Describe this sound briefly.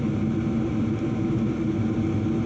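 Airliner cabin noise from a window seat during the climb after takeoff: the jet engines and rushing air make a loud, even, low roar.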